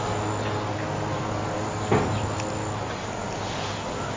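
An insect chirring outdoors: one steady, high-pitched trill without a break. A single short knock about two seconds in.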